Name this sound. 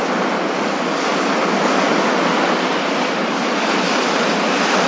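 ocean waves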